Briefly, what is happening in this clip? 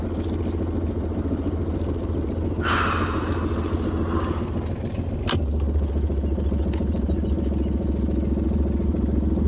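Suzuki outboard motor idling steadily as the boat creeps along a trotline.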